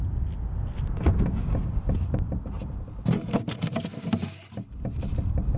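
Wind rumbling on the microphone, with scattered clicks and scrapes as a roadside mailbox is opened and mail is pulled out; the rumble drops away for a moment midway.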